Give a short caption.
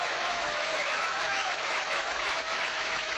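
Audience applauding steadily.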